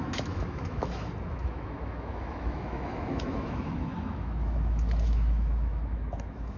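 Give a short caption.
Handling noise from a handheld camera.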